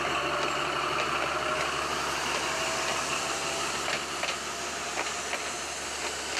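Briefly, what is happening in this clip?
Henschel-built narrow-gauge diesel locomotive pulling away with a passenger train. Its engine grows louder as it nears and passes, and the pitch rises as it gains speed.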